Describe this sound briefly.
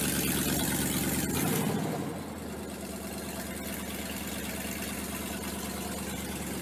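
Toyota Tundra engine running through an exhaust that is cut open where the catalytic converters were sawn out by thieves, so it sounds loud and raw.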